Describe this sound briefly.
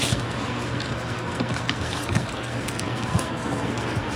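Amstaff puppies' paws and claws pattering and clicking on a hardwood floor as they scuffle and play.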